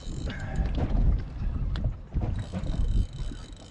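Wind rumbling on the microphone and water slapping against a small aluminium boat's hull, in uneven low surges.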